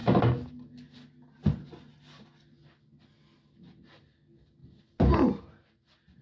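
A few thuds and knocks, the loudest near the end as a plush toy is slammed down onto a mattress.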